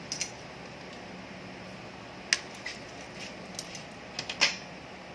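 Light sharp clicks and rattles of computer power-supply cables and plastic connectors being handled, the loudest about four and a half seconds in, over the steady hum of the running power supply and DVR.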